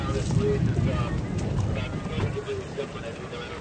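Wind buffeting the microphone and water noise from a RIB moving through a choppy sea, with indistinct voices.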